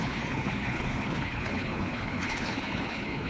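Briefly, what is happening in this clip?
A few short, sharp clicks and cracks as a screwdriver pries the glued lens off a heat-softened car headlight housing, over a steady rushing noise.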